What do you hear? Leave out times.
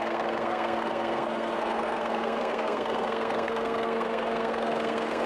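AgustaWestland AW159 Wildcat HMA Mk2 helicopter hovering close by, its twin turboshaft engines and rotors running loud and steady.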